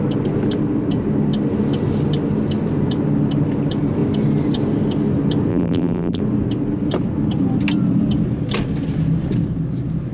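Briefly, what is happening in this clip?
Steady in-cabin road and tyre rumble of an Opel Mokka-e electric car on the move.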